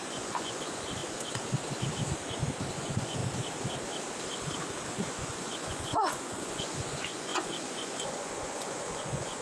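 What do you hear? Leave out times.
Night insects chirping and trilling over a steady hiss, with a few sharp clicks.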